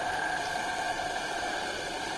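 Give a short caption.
Underwater ambience heard through a camera's waterproof housing.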